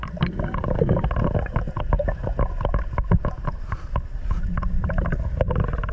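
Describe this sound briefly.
Underwater sound picked up by a camera in its waterproof housing: a dense, muffled rumble of water with many sharp clicks and wavering, bending tones.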